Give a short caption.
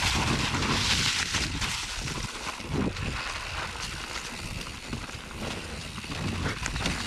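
Canyon Torque AL 6.0 mountain bike riding over a rough trail: a steady low wind rumble on the microphone, tyre noise, and frequent knocks and rattles from the bike.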